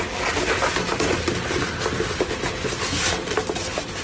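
Paper rustling and crinkling as a rolled diamond painting canvas in its paper wrapping is handled and unrolled, with scattered small clicks and taps.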